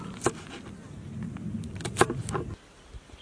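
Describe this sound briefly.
Kitchen knife cutting a red bell pepper and green chilies on a wooden chopping board: irregular, scattered sharp knocks of the blade on the wood.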